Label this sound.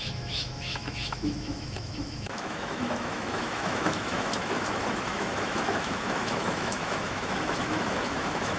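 rain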